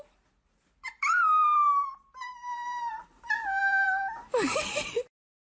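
Puppy howling: three drawn-out howls, each a little lower than the one before, then a short rougher cry near the end.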